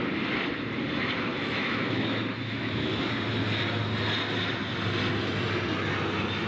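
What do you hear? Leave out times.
Airbus A400M military transport's four turboprop engines running on low landing approach: a steady drone with a high whine over a low propeller hum.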